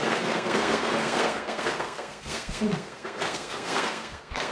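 Plastic bag rustling and crinkling as it is handled and filled, with dense crackles and a few short pauses. A brief vocal sound about three seconds in.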